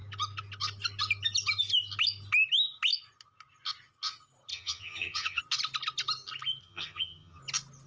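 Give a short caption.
Pied fantail (sikatan kipas) calling in bouts of rapid chattering chips mixed with squeaky, sliding whistled notes.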